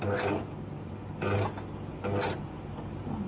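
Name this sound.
sewing machine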